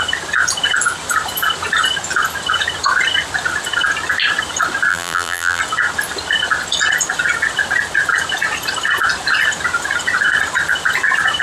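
Night chorus of frogs: a dense stream of short, overlapping clicking calls, with a faint higher chirping that comes and goes.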